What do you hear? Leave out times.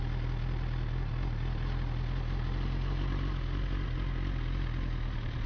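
Suzuki GSX-R 1000's inline-four engine running steadily at low revs, with no revving.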